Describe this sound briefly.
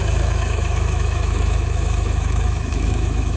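Diesel engine of a VST Shakti Viraaj 9045 tractor running steadily under load as it pulls a puddler through a flooded paddy field on cage wheels.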